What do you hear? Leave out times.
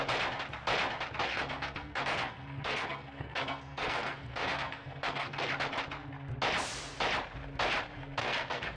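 Battle gunfire.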